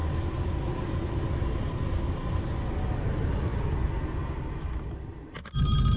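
DAF XF truck's diesel engine running, heard inside the cab as an even rumble. About five and a half seconds in, a mobile phone ringtone starts suddenly, several steady high tones over a deeper engine hum.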